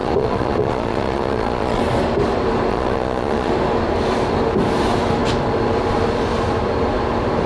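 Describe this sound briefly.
A wooden drawer slid repeatedly in and out of its opening in a close fit, a continuous rumble of wood rubbing on wood broken by scattered light clicks and knocks.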